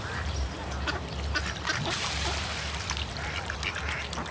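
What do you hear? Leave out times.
Ducks quacking: many short calls in quick, irregular succession.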